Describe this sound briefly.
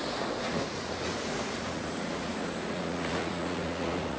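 A boat's engines drone steadily with a thin high whine over wind and breaking surf.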